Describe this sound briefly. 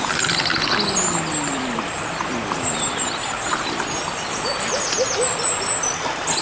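Mixed chorus of wild birds calling: many short high chirps and trills throughout, with a few lower calls that slide down in pitch now and then.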